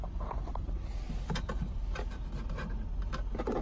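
A series of light clicks and knocks of plastic trim being handled in a pickup's center console storage bin, with a quick cluster of them near the end, over a steady low rumble.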